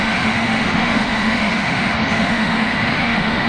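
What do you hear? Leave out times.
Philips food processor motor running steadily, its blade grinding medjool dates into hazelnut butter as they are dropped in through the feed tube.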